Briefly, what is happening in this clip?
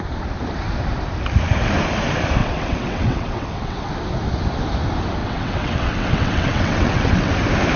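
Ocean surf breaking and washing up a sandy beach, a steady rushing wash of water.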